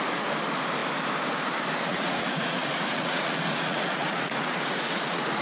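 Steady outdoor rushing noise, with a few faint ticks as someone walks through dry grass and brush.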